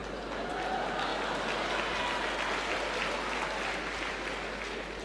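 Audience applauding in a large hall. The applause swells over the first couple of seconds, then slowly dies down.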